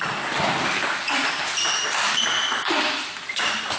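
Table tennis rally: a celluloid ball clicking sharply off rackets and the table, several hits a second, some with a short high ring.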